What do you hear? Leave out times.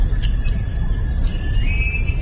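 Steady high-pitched drone of forest insects, with a few faint clicks and a couple of short chirps.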